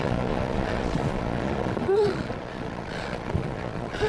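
A woman's breathing with one short, high whimper about two seconds in, over a steady background hiss.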